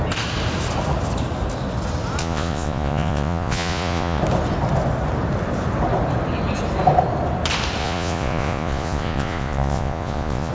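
Aluminum-or-wood contact is not shown, so: baseball bat hitting pitched balls, three sharp cracks several seconds apart, over a steady low rumble.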